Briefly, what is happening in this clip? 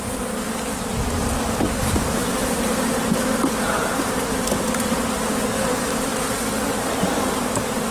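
Honeybees buzzing steadily around an opened hive, one even hum.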